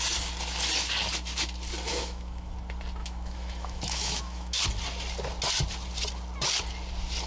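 A metal pipe jabbed down into wet concrete mix packed in a bucket, giving irregular gritty crunching scrapes over a steady low hum.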